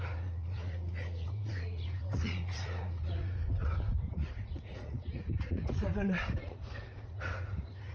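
A man breathing hard through burpees, with dull low thumps in the middle seconds as his feet and hands land on the grass, over a steady low hum.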